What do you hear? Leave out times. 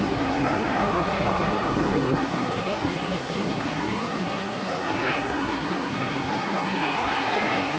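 Voices of lacrosse players and onlookers calling out during live play, over a steady low hum that drops out and returns.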